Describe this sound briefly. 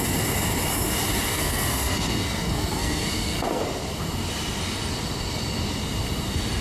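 Trenitalia E.464 electric locomotive and its regional coaches running over the tracks, with the wheels squealing in several steady high tones.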